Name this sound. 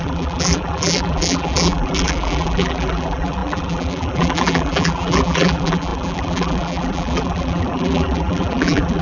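instrument cluster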